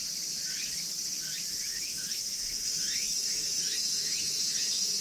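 Steady high-pitched chorus of summer insects, with a short falling chirp repeated about twice a second over it.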